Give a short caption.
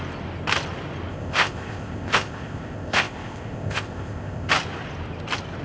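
Rifle drill.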